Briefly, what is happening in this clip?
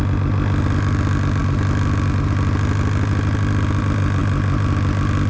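Snowmobile engine running at a steady, loud, even pitch throughout.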